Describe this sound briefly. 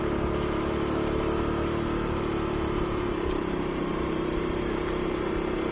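Engine of a slowly driven vehicle running steadily, with a low rumble of road noise underneath.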